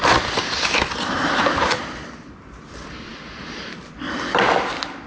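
Cardboard box being opened and a plastic beetle-trap bag pulled out and handled: rustling, crinkling and scraping, with a brief louder rustle about four and a half seconds in.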